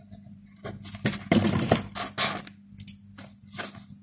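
Ballpoint pens on paper: short writing strokes and pens being picked up and handled, heard as a series of brief scratches and light taps over a faint steady hum.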